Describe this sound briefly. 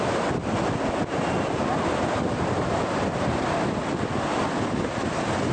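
Heavy storm surf breaking and rushing in, a loud, steady wash of water, with wind buffeting the microphone.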